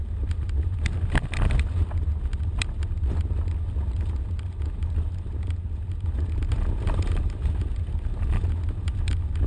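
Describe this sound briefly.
Off-road vehicle's engine running steadily at low speed, a deep rumble heard from inside the cab, with the crunch of tyres on a dirt and gravel track.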